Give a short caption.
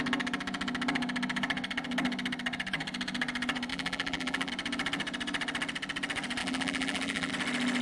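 Wood lathe running while a McNaughton Center Saver coring blade cuts steadily into a spinning bowl blank: a continuous shearing, scraping noise of the blade in the wood over the low, steady hum of the lathe.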